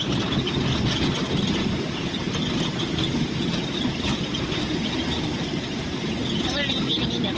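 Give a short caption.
Steady road and engine noise inside a moving van, with indistinct talk from passengers in the cabin.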